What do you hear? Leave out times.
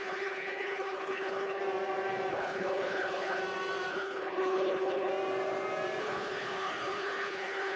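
Racing powerboats' two-stroke outboard engines running at high revs: a loud, high-pitched whine, with more than one engine at once.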